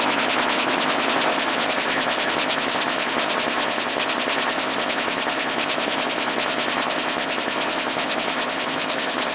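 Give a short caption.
Air jet weaving looms running at full speed: a loud, steady, very rapid mechanical clatter of repeated strokes.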